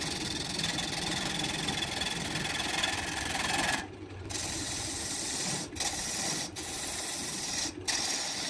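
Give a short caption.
Wood-turning gouge cutting into a spinning blank of burned wood on a wood lathe: a continuous rough shaving noise over the lathe's hum.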